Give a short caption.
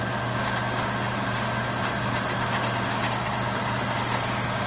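Graphite pencil sketching on sketchbook paper.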